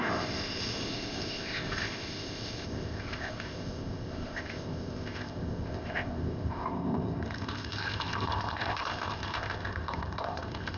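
A wok knocks once as stir-fried mixed vegetables slide out of it into a ceramic dish, with a few light clicks of vegetables landing. From about eight seconds in, thick creamy soup pours from a pot into a glass bowl with a run of wet, crackling ticks.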